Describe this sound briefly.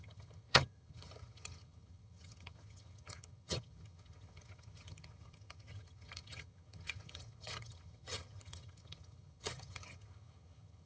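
Fingers poking, pressing and stretching a thick neon green clay slime, making sharp sticky pops and crackles.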